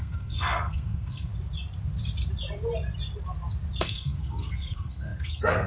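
Open wood fire crackling, with a few short, sharp pops over a low steady rumble.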